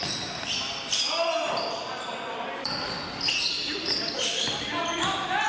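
Basketball game sounds on a hardwood gym floor: the ball dribbling, sneakers squeaking in short high-pitched chirps, and players' voices calling out, echoing in the large gym.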